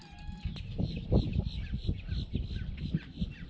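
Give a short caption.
A bird calling a few times in short pitched calls, over scattered low knocks and thumps.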